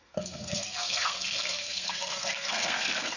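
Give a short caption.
Water pouring in a strong stream into an empty stainless steel tank and splashing on its metal bottom as the tank is filled toward its MAX mark.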